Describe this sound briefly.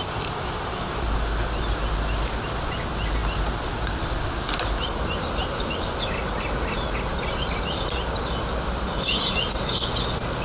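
Outdoor ambience: small birds chirping in short repeated calls over a steady rushing hiss.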